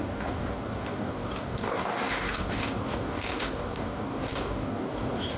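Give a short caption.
Plastic snack wrapper being handled and opened.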